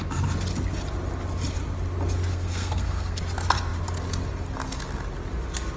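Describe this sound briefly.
Light clicks and taps of an oil filter housing cap and small parts being handled on a workbench while its rubber O-rings are changed, over a steady low hum.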